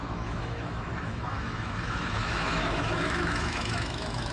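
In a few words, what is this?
street traffic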